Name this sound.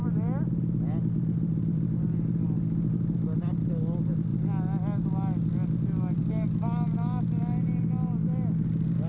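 snowmobile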